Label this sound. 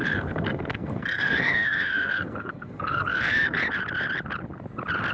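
car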